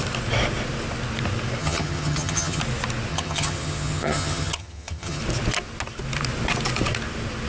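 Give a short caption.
Handling noise from a camera being carried and set in place: scattered clicks, knocks, scrapes and rustling over a faint low hum.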